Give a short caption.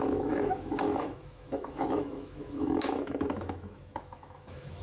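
A small ball rolling and bouncing around a cardboard pinball playfield, with irregular knocks as it hits the cardboard walls and the cardboard flippers are flicked against it, between stretches of rolling clatter.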